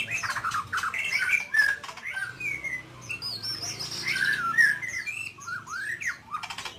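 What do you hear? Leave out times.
White-rumped shama (Medan murai batu) in a cage singing at full volume: a long, varied run of whistled phrases that glide up and down.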